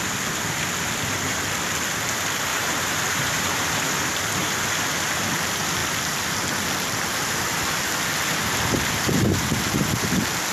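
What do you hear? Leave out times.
Heavy rain pouring steadily, with runoff streaming off the roof edge.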